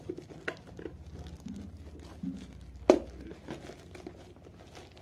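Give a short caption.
Parcel packaging being unwrapped by hand: a plastic courier mailer and paper wrapping crinkling and tearing, irregular rustling broken by several sharp crackles and rips.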